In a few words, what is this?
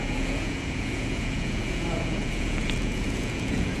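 room tone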